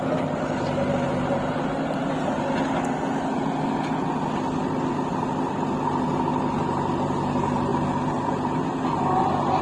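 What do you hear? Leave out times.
Diesel engine of a JCB 3DX backhoe loader running steadily at an even pitch while it loads soil into a tractor trolley.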